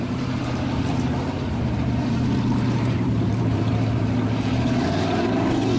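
Formula off-road buggy's engine running at a steady high pitch as it works up a gravel hillside, swelling louder in the last second or so.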